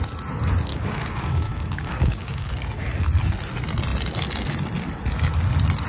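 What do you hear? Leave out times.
Small toy car pushed by hand across carpet close to the microphone: its wheels and the fingers scuff and rustle on the pile in an uneven noise that rises and falls, with low bumps.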